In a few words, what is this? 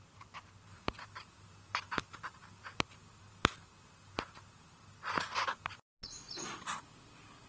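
bird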